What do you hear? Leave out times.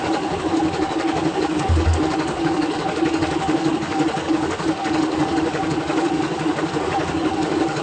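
CNY portable computerised embroidery machine stitching a design, its needle running at a steady fast rate with an even mechanical hum and rapid ticking. It runs without trouble on a test after servicing.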